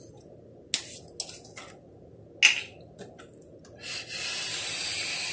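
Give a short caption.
Plastic screw cap on a bottle of Hershey's chocolate milkshake being twisted open and handled: a series of sharp clicks and crackles.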